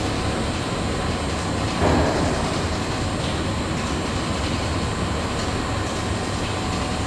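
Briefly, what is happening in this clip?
Timber plant's rail-mounted transport wagon running along its steel track with a load of wood.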